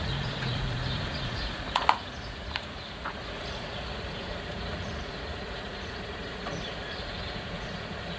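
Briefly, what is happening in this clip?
Car engine idling close by, a steady low rumble with a few sharp clicks and cracks over it.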